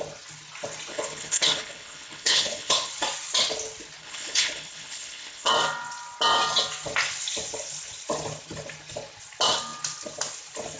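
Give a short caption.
Dried anchovies, shallots and garlic sizzling in hot oil in a metal wok, with a spatula scraping and clattering irregularly against the wok as they are stirred; some strikes leave the wok ringing briefly.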